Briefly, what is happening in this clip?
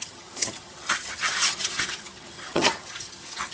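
Handling noises as foam handle pieces and tape are pressed and worked onto a LARP sword's grip: scattered light clicks, brief rustles and scrapes.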